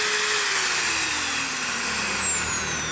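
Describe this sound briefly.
Handheld electric rotary grinder with a wire brush running at full speed on a Suzuki Smash 110 cylinder head: a steady whine with metallic scraping as carbon is cleaned off the valve and combustion chamber.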